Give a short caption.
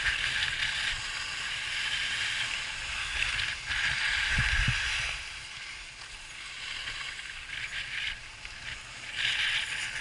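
Skis or a board sliding downhill on packed snow: a steady scraping hiss that grows louder and softer in long stretches, over a low wind rumble on the microphone.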